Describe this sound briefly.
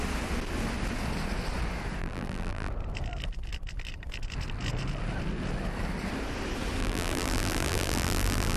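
Airflow rushing over the onboard camera's microphone on a gliding RC sailplane, a loud wind roar with no motor.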